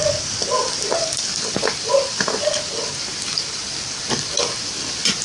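Mandazi sizzling in hot frying oil in a non-stick pan, a steady hiss, with a metal spoon clicking against the pan a few times; the sharpest click comes about four and a half seconds in. Soft, short, repeated animal calls sound in the background.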